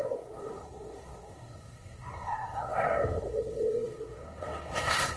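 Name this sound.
animal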